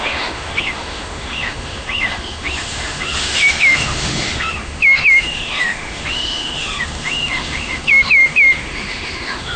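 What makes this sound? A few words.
birds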